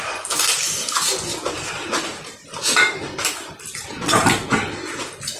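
Close-up eating sounds: irregular chewing and crunching of a fried singara, with a spoon clicking and scraping on a steel plate.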